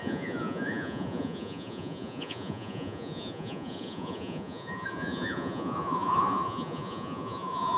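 Small birds chirping and calling over steady low outdoor background noise. A longer, louder call comes in the second half.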